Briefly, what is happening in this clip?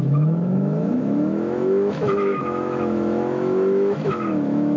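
Ford Mustang Mach 1 engine at wide-open throttle on a launch.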